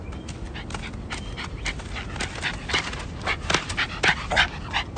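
A wolfdog cub panting in quick, short breaths, getting louder from about halfway through.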